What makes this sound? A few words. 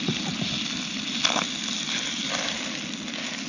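frying fish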